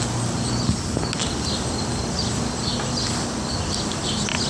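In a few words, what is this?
insects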